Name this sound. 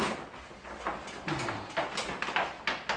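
wallpaper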